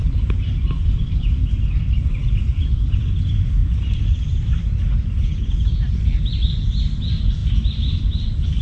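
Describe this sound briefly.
Birds chirping and calling in woodland over a steady low rumble.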